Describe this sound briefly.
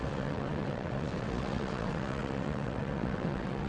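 Steady shoreline ambience: an even rush of wind and small waves, with no distinct events.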